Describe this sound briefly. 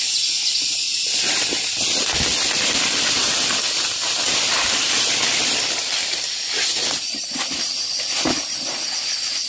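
Steady high-pitched chorus of insects such as crickets or cicadas.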